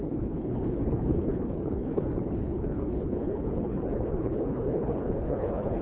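Steady low rumbling noise with no clear tone or rhythm.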